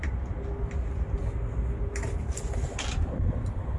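Metal hook of the tonneau cover's pull strap clicking and clinking against the truck bed's tie-down ring as it is worked loose, several sharp clicks over a steady low rumble of wind on the microphone.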